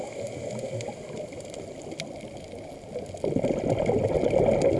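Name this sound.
scuba bubbles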